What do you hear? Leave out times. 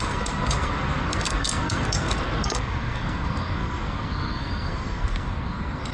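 Scattered sharp clicks and clinks of a tree climber's rope hardware and carabiners, bunched in two short spells, over a steady low rumble.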